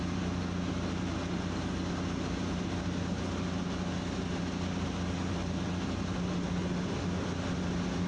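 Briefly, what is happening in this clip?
Diesel locomotive running steadily under way, heard from inside the driver's cab: a constant low engine drone over the rumble of the train moving along the track.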